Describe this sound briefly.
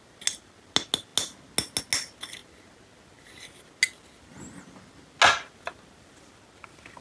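Small plastic toy pieces and packaging being handled.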